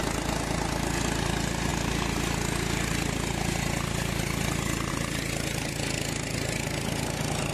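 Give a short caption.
Mahindra 295 tractor's diesel engine running steadily under full load, driving a five-fan paddy thresher whose drum and fans add a dense, steady rushing noise over the engine note.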